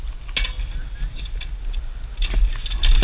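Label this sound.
dirt bike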